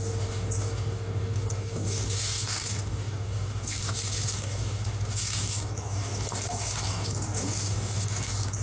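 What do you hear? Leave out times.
Soaked rice being tipped from a bowl into a pot of spiced cooking liquid, with water dripping and splashing in short spells over a steady low hum.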